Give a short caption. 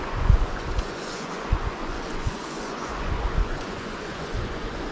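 Steady rush of a mountain stream's flowing water.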